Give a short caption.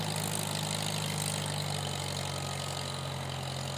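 1947 Farmall H tractor's four-cylinder engine running steadily under load while pulling a plow.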